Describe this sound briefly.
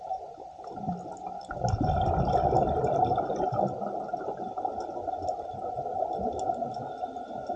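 Scuba regulator breathing underwater.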